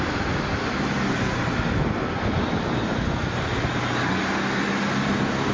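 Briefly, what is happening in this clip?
Diesel multiple unit running close by along the platform.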